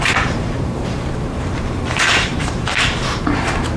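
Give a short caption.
A hardcover book being handled and opened, with a few short paper rustles and soft taps as its cover and pages are turned.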